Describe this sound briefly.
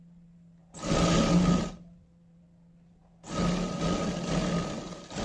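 Surya sewing machine running in three bursts of stitching along a folded fabric strip.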